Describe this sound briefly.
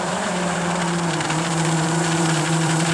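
Electric jet drive of a DIY jet kayak, brushless motors spinning a water-jet impeller, running at speed: a steady motor hum over the hiss of the water jet and spray.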